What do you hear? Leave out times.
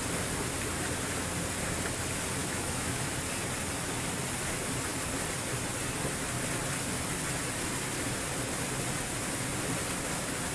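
Small waterfall pouring over rocks into a pool: a steady, even rush of splashing water.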